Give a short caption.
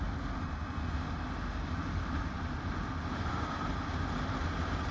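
Touring motorcycle riding at road speed: a steady engine rumble mixed with wind rushing over the bike-mounted camera's microphone.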